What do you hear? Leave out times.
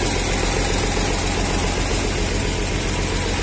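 Mercedes-Benz OH 1113 bus's late-1980s six-cylinder diesel engine idling steadily, heard up close at the rear engine bay.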